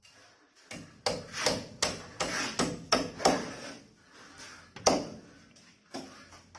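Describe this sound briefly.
Hammer nailing the metal fixing lugs of an aluminium window frame into the wall: a run of irregular, sharp blows with a light metallic ring.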